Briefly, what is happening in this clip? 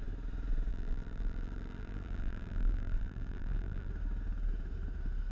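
Dirt bike engine running as the bike is ridden along a rough dirt trail, heard from the rider's helmet camera, with a heavy low rumble and a steady mid-pitched engine note.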